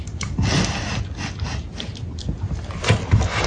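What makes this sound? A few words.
puppy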